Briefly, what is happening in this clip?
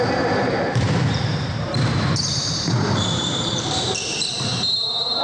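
A basketball bouncing on a hardwood gym floor during play, with players' shouts and calls ringing in a large, echoing hall.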